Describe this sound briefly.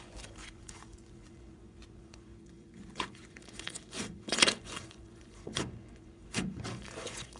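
Hands squeezing, pressing and stretching a large mass of glossy slime, giving irregular pops and crackles that come in clusters.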